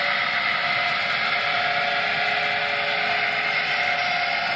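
N scale model hopper train rolling along the track: a steady whir and rolling noise of small wheels on rail, with a few unchanging hums in it.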